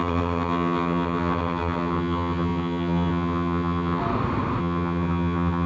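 Yamaha Vega ZR underbone motorcycle's small four-stroke single running steadily while being ridden, under a constant rush of wind and road noise.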